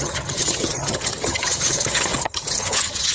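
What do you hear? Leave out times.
Onewheel Pint electric board's tyre rolling fast over dry leaves and forest litter: a dense, steady crunching and crackling of leaves and twigs, with wind rumbling on the microphone.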